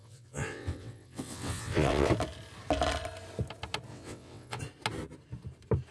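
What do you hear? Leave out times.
Rustling and handling noises with scattered light knocks as dryer sheets are stuffed into the gap around a hose where it passes through a wall.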